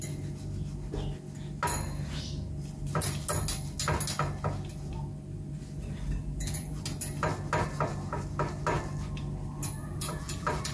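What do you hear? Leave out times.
Knife sawing horizontally through a sponge cake on a metal wire cooling rack, with scattered light clicks of the blade and cake against the rack wires in several short clusters. A faint steady low hum runs underneath.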